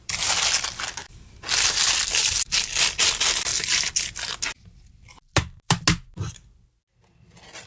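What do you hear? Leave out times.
Plastic film rustling and crinkling in two long stretches, with a few sharp clicks from a small plastic bowl being handled in between.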